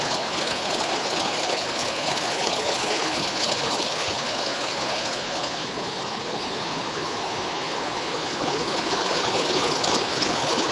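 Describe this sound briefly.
Large-scale model train running on brass track, a steady rolling clatter of metal wheels on the rails as the passenger cars pass close by.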